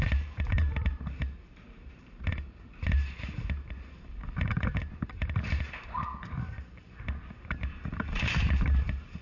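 Irregular knocks, thumps and scrapes of a player's footsteps, gear and airsoft gun being handled and brushing against walls and netting while he moves, with louder rustling stretches near the end.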